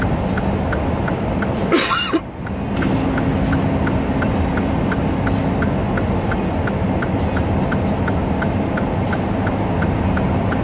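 Semi-truck's engine and road noise droning steadily inside the cab, with the four-way hazard flashers ticking in a quick even rhythm throughout. A short sharp burst stands out about two seconds in.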